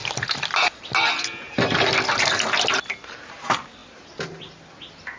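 Water splashing and sloshing in a stainless-steel bowl as pumpkin flowers are swished and rinsed by hand, for about three seconds; then it goes quieter, with a single sharp clack about three and a half seconds in.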